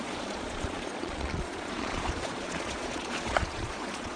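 Shallow, rocky stream running steadily over stones.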